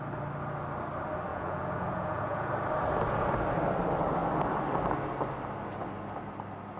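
A road vehicle passing by, its noise swelling to its loudest about three to four seconds in and then fading, over a low steady hum.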